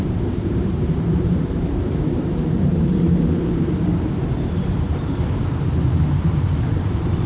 Soundscapes > Urban
Airplane and Machine-like Bug
Soundscape of my apartment near the airport--includes a plane and a machine-like whirring bug that I think might be a cicada, but not sure.